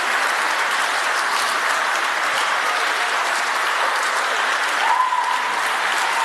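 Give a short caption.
Audience applauding steadily, with a few voices calling out above it.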